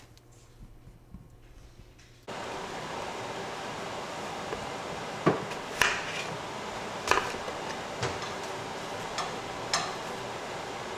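Sharp knocks and clinks of hard objects being handled, several of them a second or two apart, over a steady hiss that starts suddenly about two seconds in.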